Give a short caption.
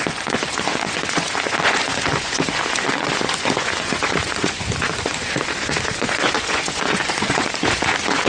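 Rain falling on a surface.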